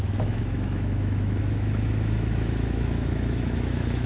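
A small vehicle's engine running steadily at speed, a loud low hum, as it is ridden across the ice.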